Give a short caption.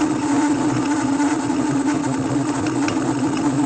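Steady, slightly wavering hum with road noise from a bicycle rolling along an asphalt street, picked up by a camera mounted low on the bike.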